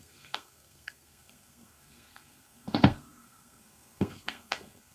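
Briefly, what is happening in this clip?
A cat pouncing and scrambling on a carpet: scattered soft scuffs and knocks of paws.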